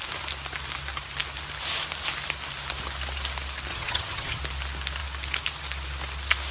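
Rain falling, with scattered individual drops heard as sharp ticks over a steady wash.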